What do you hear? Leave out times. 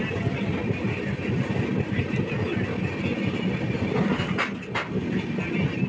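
Passenger train running along the track, heard from aboard: steady rumble and rattle of wheels on rail.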